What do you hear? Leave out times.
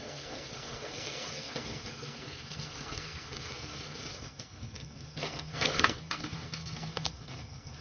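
Fish and shrimp being cleaned by hand.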